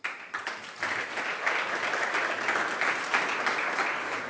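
Audience applauding, breaking out suddenly just after the start and then holding steady.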